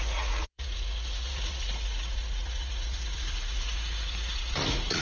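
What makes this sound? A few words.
frying pan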